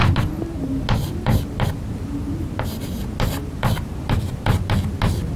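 Chalk on a blackboard as an equation is written out: a string of irregular sharp taps and short scratchy strokes.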